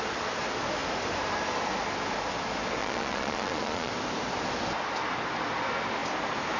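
Steady street noise, an even rush like passing traffic with no distinct events; the highest hiss thins out about four and a half seconds in.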